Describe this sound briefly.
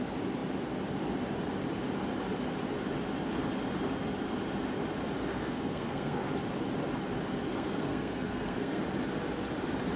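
Cabin noise inside a Boeing 737-700 on approach: a steady rush of airflow and CFM56 jet engine noise, with a high engine whine that shifts in pitch a few times.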